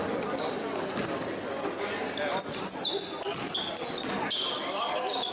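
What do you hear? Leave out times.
A basketball being dribbled on a hardwood gym floor during live play, mixed with indistinct shouting from players and spectators, echoing in a large gymnasium.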